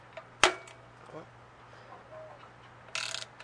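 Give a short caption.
A wrench tightening a nut down onto a lock washer on the muffler bracket bolt of a motorized bicycle.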